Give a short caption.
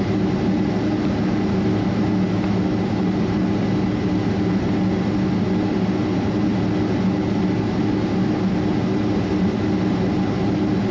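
Boeing 767-300 jet engines idling, heard from inside the passenger cabin: a steady hum with a few held tones, the airliner standing on the taxiway waiting to take off.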